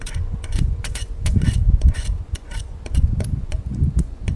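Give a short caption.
A stick welding rod struck and scratched against a steel pipe, powered by a single 12-volt car battery: irregular crackling and snapping sparks in short spurts rather than a steady arc. At this very low voltage the arc will not hold.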